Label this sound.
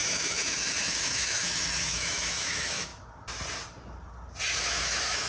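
aerosol spray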